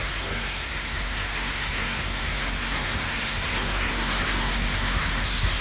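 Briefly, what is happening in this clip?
Pond fountain jet spraying water that falls back onto the pond: a steady hiss and patter of falling water, growing slightly louder.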